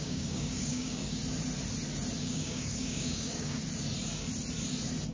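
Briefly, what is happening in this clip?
Gravity-feed paint spray gun hissing as compressed air atomises paint. It sprays in long passes.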